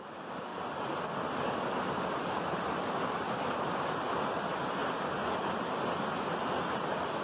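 Mountain brook rushing over small rock cascades and pools: a steady rush of falling and splashing water that fades in over the first second.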